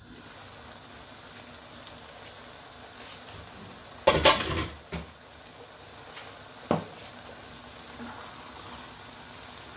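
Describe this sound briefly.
A spatula stirs vegetables in a non-stick wok, with scattered scrapes and knocks against the pan.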